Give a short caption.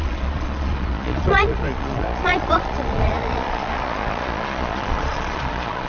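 Motor traffic on the road beside the cycle path, cars and vans passing, over a steady low rumble of wind on the microphone of a moving bicycle, with a few short snatches of talk.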